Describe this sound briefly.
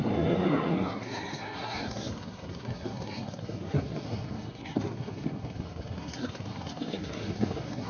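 Helicopter flying overhead.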